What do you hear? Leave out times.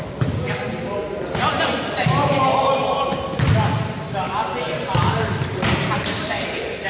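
Volleyballs being struck and passed, with irregular sharp slaps of hands on the ball and the ball bouncing on the sports-hall floor, echoing in the large hall. Players' voices call and chatter throughout.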